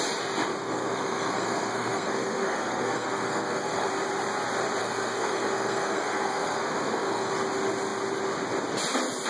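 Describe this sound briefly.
Sawmill head rig machinery running steadily with a constant hum.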